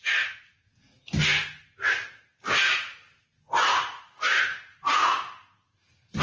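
Quick, forceful breaths in and out, about ten, one or two a second, from a man working a one-arm kettlebell long cycle (clean and jerk). This is the active breathing kept going throughout long-cycle lifting, rather than bracing and holding the breath.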